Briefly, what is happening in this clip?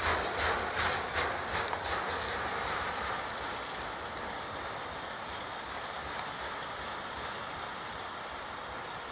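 Norfolk Southern autorack freight train rolling past.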